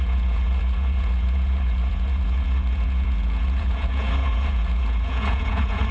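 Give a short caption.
Go-kart engine running steadily while driving through snow, with a heavy low rumble of wind on the kart-mounted camera's microphone.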